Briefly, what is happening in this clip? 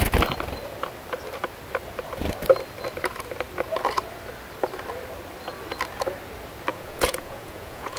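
Great tit pecking and hammering at a seed-studded fat ring: irregular small taps and cracks, sometimes in quick runs.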